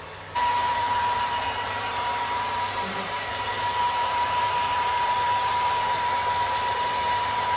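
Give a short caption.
Handheld electric hair dryer blowing steadily, a loud rush of air with a steady high whine.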